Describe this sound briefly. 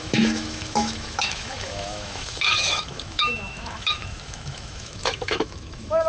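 Long metal spoon stirring food in an aluminium cooking pot: about a dozen irregular sharp clanks and scrapes against the pot, some ringing briefly, over a faint sizzle of the onions, tomatoes and meat frying inside.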